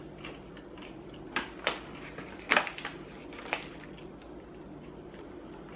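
Crunchy granola clusters being chewed while a hand rustles in the plastic snack bag, with a few sharp crackles about one and a half to three and a half seconds in.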